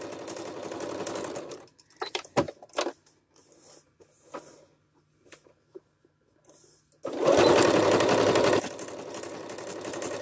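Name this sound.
sewing machine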